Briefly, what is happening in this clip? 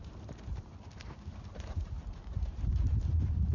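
Horse walking on a sand arena, its hooves making dull, muffled thuds in the soft footing.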